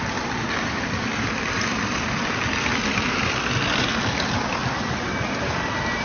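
Steady background din of a large airport terminal hall, with a rumbling low end that shifts as the camera moves.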